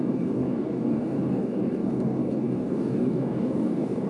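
Steady low drone of an airliner's engines and airframe, heard from inside the passenger cabin as the plane taxis after landing.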